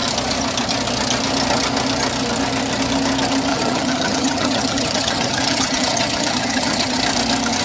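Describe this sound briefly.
John Deere 5055E three-cylinder turbo diesel tractor running steadily under load while its chain trencher's toothed digging chain clatters through dry soil.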